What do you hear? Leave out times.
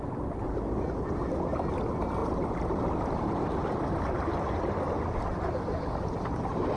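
Small sea waves washing and swirling over rocks at the water's edge, a steady sloshing with no single loud splash.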